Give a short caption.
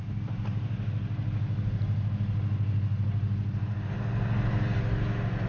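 Steady low hum of an idling diesel engine.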